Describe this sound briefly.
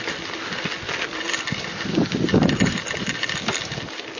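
Bicycle riding over a rough, patched tarmac road: continuous rattling and clinking from the bike, with a few low gusts of wind buffeting the microphone.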